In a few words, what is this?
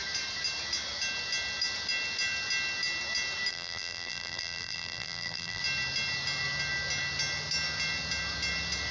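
crossing bell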